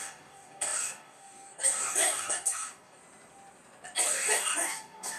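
A young woman coughing: two short coughs about a second apart, then a longer run of several coughs, and after a pause another long run followed by one last short cough near the end.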